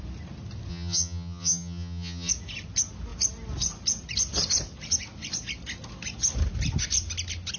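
Olive-backed sunbirds calling: a rapid run of short, sharp, high chips, about two to three a second, starting about half a second in.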